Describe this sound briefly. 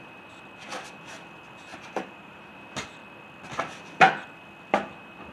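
Inflated latex balloon being knotted and handled: about eight short taps and squeaks of fingers on the rubber, scattered and irregular.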